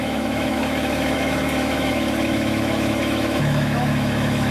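Ferrari 430 Scuderia's V8 idling steadily, its note changing about two seconds in and again about three and a half seconds in.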